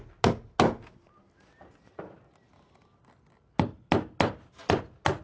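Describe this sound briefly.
Nailing wood trim and battens into siding.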